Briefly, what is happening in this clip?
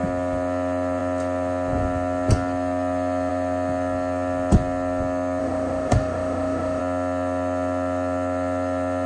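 A steady electrical-sounding hum made of many constant tones.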